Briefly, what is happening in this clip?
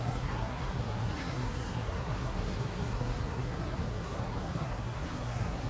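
Wind blowing steadily: a continuous rushing noise with most of its weight low down, holding an even strength without gusts.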